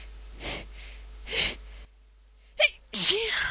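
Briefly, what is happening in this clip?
A woman with a head cold in a sneezing fit: many short, gasping breaths building up, broken by several sharp sneezes.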